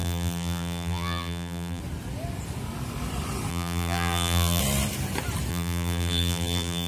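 Motorcycle engines running close by in slow street traffic over a steady low rumble. Two short shouted calls come through, about one and four seconds in.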